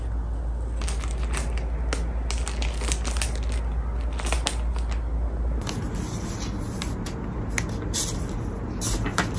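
Crinkling and rustling of a flower bouquet's paper and cellophane wrapping being handled, a stream of sharp crackles.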